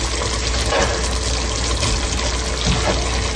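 Pork cooking in its own juices in a pot, a faint steady sizzle with fine crackling, and a few soft knocks as chopped onions are tipped in from a glass bowl.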